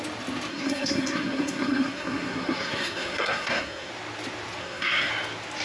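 Soaking water being poured off chunks of redfish fillet in a bowl, trickling and splashing. There are two sharp knocks close together about three seconds in.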